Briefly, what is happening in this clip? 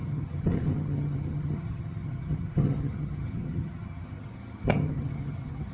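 Deaf Bonce DB-SA2508 8-inch subwoofer playing a bass test track in free air.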